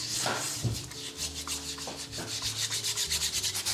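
Scotch-Brite pad scrubbing a solvent-soaked engine piston by hand in quick, rhythmic back-and-forth strokes, cleaning off oil and loose carbon. There are a couple of light knocks in the first second, and the strokes grow faster and more even after that.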